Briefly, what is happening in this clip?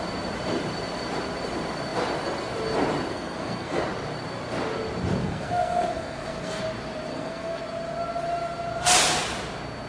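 R188 subway train pulling into the platform and slowing to a stop. Rumble and clicks over the rail joints give way to a steady whine and wheel and brake squeal as it slows.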